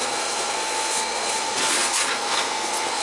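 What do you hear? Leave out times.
Steady mechanical hum with a constant tone, broken by several sharp knocks spread through it.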